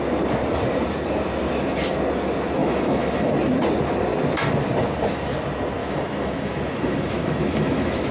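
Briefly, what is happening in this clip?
Dm7 'Lättähattu' diesel railcar running, heard on board.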